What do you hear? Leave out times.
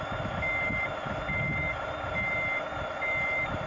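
Steady, evenly spaced high reversing beeps from an RC Mercedes-Benz Actros tipper truck's sound module, over its simulated diesel engine sound.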